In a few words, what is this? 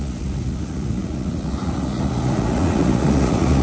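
ocean surf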